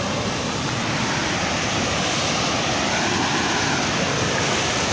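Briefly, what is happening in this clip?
Steady rushing of a swollen, muddy river in flood, its fast water churning along a rock embankment.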